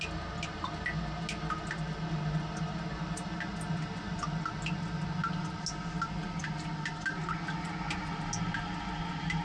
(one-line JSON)
{"title": "Brazo Oriental, Montevideo, Uruguay - casa de elsa, un canto de agua", "date": "2011-03-30 16:20:00", "description": "loveley dripping water in a cistern", "latitude": "-34.87", "longitude": "-56.17", "altitude": "30", "timezone": "America/Montevideo"}